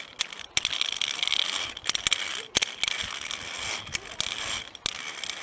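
Metal safety gear sliding along a steel safety cable as a climber crosses a suspended ropes-course bridge: a continuous rattling scrape broken by a few short gaps and sharp clicks.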